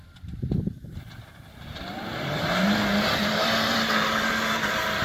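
Suzuki Jimny's engine revving under load as it climbs a steep grassy slope: the note rises about two seconds in and then holds steady at high revs. About a second in there is a short loud low rumble.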